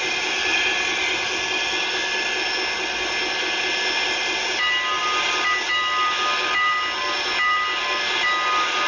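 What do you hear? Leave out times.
Locomotive hissing steam steadily.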